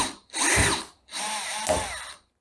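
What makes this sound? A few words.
power drill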